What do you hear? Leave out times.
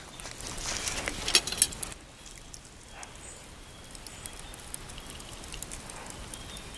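Small campfire of charcoal and split wood crackling, with scattered clicks and scrapes of a knife cutting meat on a wooden board and of metal skewers being pushed through the meat.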